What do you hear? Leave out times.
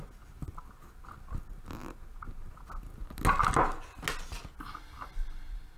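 Scattered small clicks and knocks.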